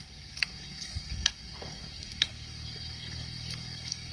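Metal cutlery clinking against a ceramic bowl while picking up noodles: four sharp clinks in the first two and a half seconds, then a couple of fainter ones, over a steady low hum.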